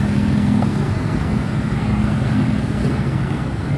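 Road traffic: passing cars and motorcycles, with a steady engine hum that stops about three seconds in.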